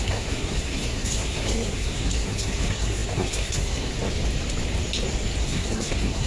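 Steady rain falling, an even hiss with scattered individual drops striking close by every second or so.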